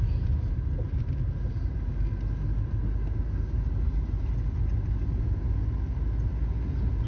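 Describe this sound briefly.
Car driving slowly down a narrow mountain road, heard from inside the cabin: a steady low rumble of engine and tyres.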